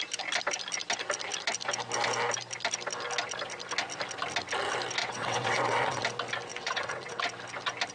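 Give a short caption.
Clock ticking in a quick, even rhythm.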